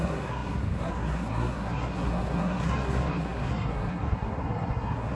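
Yamaha XMAX 250 scooter's single-cylinder engine running steadily with a low, even rumble.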